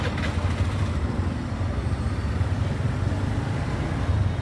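Steady low rumble of street traffic, with motor vehicle engines running close by.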